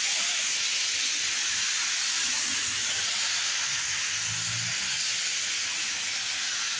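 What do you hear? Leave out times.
Steady hiss of heavy rain mixed with car tyres swishing through water on a flooded road.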